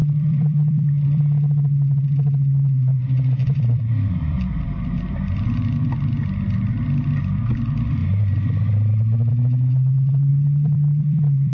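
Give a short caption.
A Kawasaki sport motorcycle engine recorded on board, running at steady moderate revs with its pitch rising and dipping under throttle and gear changes.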